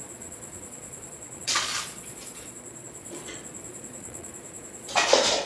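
Two short clattering noises of kitchen things being handled, about a second in and again near the end, the second one longer and louder, over a faint steady high whine.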